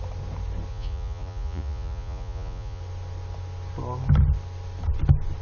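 Steady low electrical hum, like mains hum on the recording, with computer keyboard typing (a run of key clicks) starting about two-thirds of the way in.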